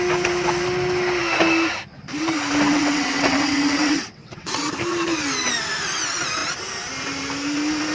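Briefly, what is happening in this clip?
Electric motors and gear drives of a Huina remote-control toy excavator running, a buzzing whine that shifts in pitch as the tracks and arm move.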